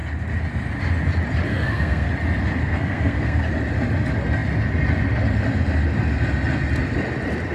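Double-stack intermodal freight train's well cars rolling past, a steady rumble of steel wheels on rail with a thin, high steady tone above it.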